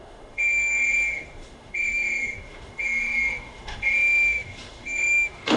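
Five short, steady, high-pitched whistle blasts, about one a second, giving the signal to a traditional drum troupe. A single loud drum strike comes near the end.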